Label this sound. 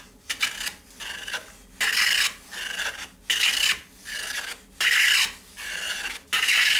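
hand plane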